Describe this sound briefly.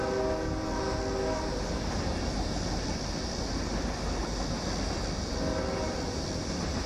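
Locomotive air horn, a chord of several notes, blowing the grade-crossing signal of two long, one short and one long blast.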